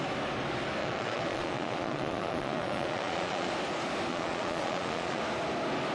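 AV-8 Harrier's Rolls-Royce Pegasus turbofan hovering, a loud, steady jet rush with no change in pitch.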